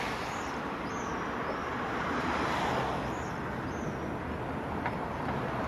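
Steady outdoor road noise of cars driving, gently swelling and easing, with a few faint high bird chirps in the first few seconds.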